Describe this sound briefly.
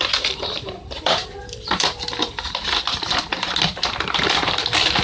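Printed paper and cardboard toy packaging crinkling and rustling as it is pulled open by hand, with scattered sharp clicks.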